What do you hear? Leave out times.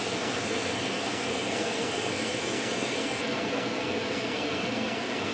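Airbrush spraying primer in long hissing passes.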